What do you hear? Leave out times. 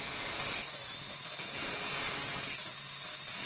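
DeWalt cordless angle grinder with a grinding disc cutting through rusty steel U-bolts.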